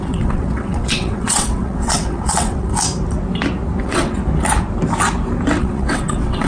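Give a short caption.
A person chewing and eating a mouthful of beef steak close to the microphone, with wet mouth clicks and sharp ticks scattered throughout.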